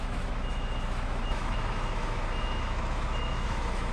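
Scania G-cab tractor unit's diesel engine running as the truck reverses slowly down the ramps off a low-loader trailer, with a reversing alarm beeping at a steady pace, about five beeps.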